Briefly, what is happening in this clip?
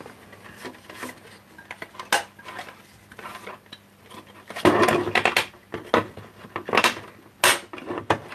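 Irregular clicks, taps and knocks of objects being handled close to the microphone, with stretches of rustling.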